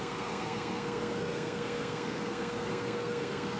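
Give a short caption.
Johnston truck-mounted road sweeper at work: a steady engine and suction-fan drone with a constant whine over it, while its rotating gutter brushes sweep up loose road chippings.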